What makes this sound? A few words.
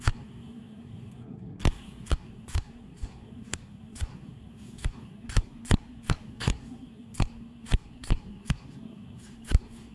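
welding machine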